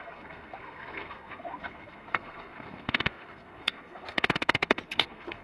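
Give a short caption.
Wooden frame pieces being handled and fitted together by hand, with scattered knocks and clatter.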